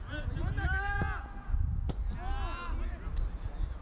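Footballers' short shouted calls during a passing drill, three high rising-and-falling shouts, with a sharp thud of a football being kicked about two seconds in.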